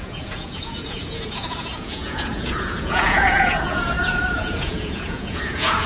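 A single drawn-out bleat from small livestock, wavering in pitch, starting about two and a half seconds in and lasting around two seconds, over a low steady background.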